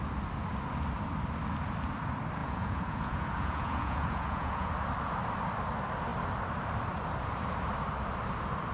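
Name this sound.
road traffic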